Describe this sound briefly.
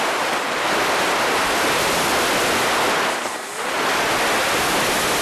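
Car driving, heard through a low-cost action camera.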